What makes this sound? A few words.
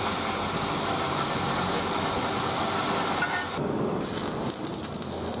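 angle grinder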